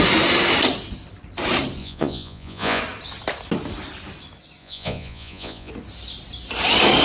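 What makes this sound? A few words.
cordless drill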